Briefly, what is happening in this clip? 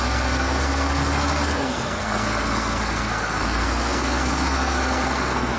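Shantui SD16 crawler bulldozer's diesel engine running loud, with a deep rumble. Its revs rise and fall repeatedly as the dozer moves about on its tracks.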